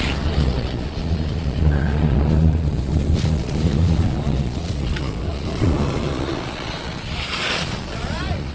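Wind buffeting the microphone of a skier going fast downhill: a steady low rumbling rush of wind noise.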